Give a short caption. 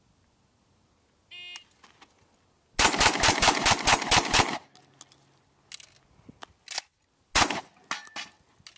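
Benelli M1 Super 90 semi-automatic 12-gauge shotgun firing a fast string of eight shots, two on each of four steel targets.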